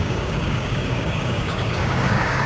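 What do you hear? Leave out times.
Road traffic passing: heavy-haul semi trucks with diesel engines running and tyres on the road roll by among cars, the noise rising and falling as each vehicle goes past.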